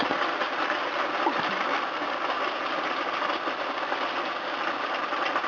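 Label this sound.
frying pan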